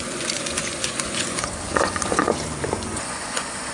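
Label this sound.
plastic packet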